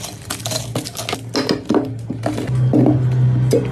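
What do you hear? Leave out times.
Wrapped mini chocolate bars and candies poured into a glass jar: a long rattling, crinkling stream of plastic wrappers with many small clicks against the glass.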